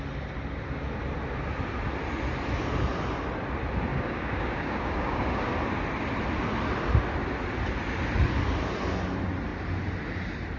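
Noise of a passing vehicle, growing louder over a few seconds and then fading, with two short thumps in the second half.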